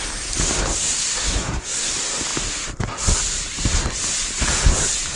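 Footsteps of a person walking through snow, irregular steps.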